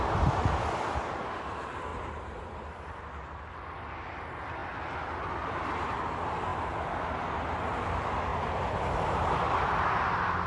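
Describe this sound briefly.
Highway traffic passing.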